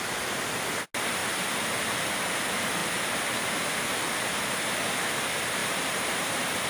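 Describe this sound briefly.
Waterfall cascading over rock slabs, a steady rushing of white water.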